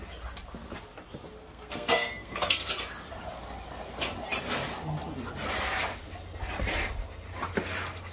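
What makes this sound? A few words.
hose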